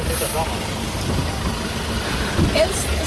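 Car engine idling, a steady low rumble, with a short low thump near the end.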